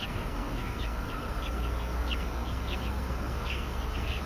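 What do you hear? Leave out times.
American robin nestlings begging while a parent feeds them.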